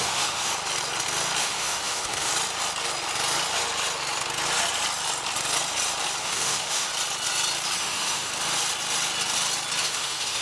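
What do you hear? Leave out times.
Homemade stump grinder, an edger's Briggs & Stratton 4.5 hp vertical-shaft engine spinning a 10-inch carbide-tipped saw blade, grinding into a hardwood mulberry stump under load.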